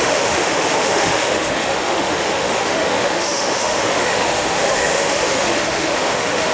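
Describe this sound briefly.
Freight train cars rolling past close by: a loud, steady rumble and clatter of steel wheels on the rails.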